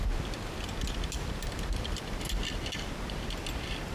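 Light metallic clinks and jingles at irregular moments from zipline carabiners and harness hardware being handled.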